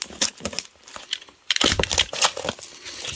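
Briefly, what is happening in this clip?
Brown paper parcel wrapping and clear packing tape being torn and crinkled by hand as the parcel is opened, in irregular rustling bursts. One sharp knock.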